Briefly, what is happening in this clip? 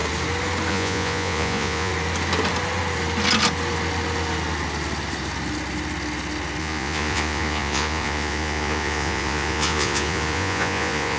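Caterpillar hydraulic crawler excavator working: its diesel engine runs steadily under a whine that wavers up and down in pitch as the hydraulics dig, swing and dump the bucket. A few sharp clanks from the bucket and linkage.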